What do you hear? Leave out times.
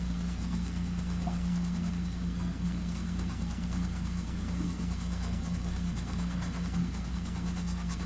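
Paintbrush bristles stroking acrylic fabric paint onto cloth stretched taut in an embroidery hoop: a faint run of soft, scratchy strokes over a steady low hum.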